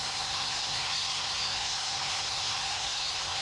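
Steady hiss with a thin, steady high tone under it, heard on the aircraft's headset radio and intercom audio feed.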